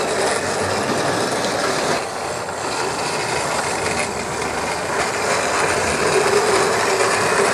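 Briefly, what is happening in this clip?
H0-scale model train running: the motor of an SU42 diesel locomotive model, built on a Mehano 'Southern' loco, whirring as it hauls a double-deck coach, with the wheels running over the track.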